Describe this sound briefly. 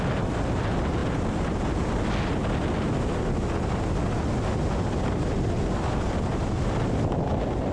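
Wind noise on the microphone from riding a Zero electric motorcycle at highway speed: a loud, steady rush with no engine note.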